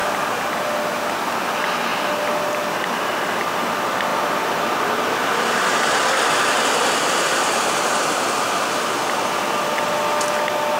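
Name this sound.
car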